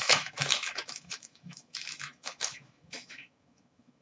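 A trading-card pack wrapper being torn and crinkled by hand, with a quick run of short rustles that thins out after about three seconds.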